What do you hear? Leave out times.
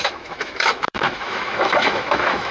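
Car driving, heard from inside through a dash cam: steady road and engine noise with irregular sharp clacks and knocks.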